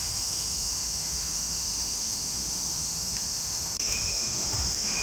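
A steady, high-pitched insect chorus that gets louder from about three and a half seconds in. A few low thumps come near the end, footsteps on the wooden walkway.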